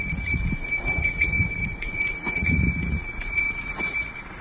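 Cattle grazing at close range: bursts of grass being torn and chewed, loudest near the start and about two and a half seconds in, over a faint steady high-pitched ringing.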